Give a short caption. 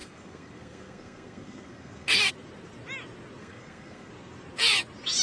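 A domestic cat's short, high meows and chirps, about nine of them at uneven intervals.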